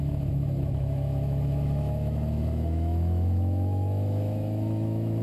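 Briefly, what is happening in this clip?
Mini Cooper's BMC A-series four-cylinder engine heard from inside the race car's cabin, pulling hard under racing load.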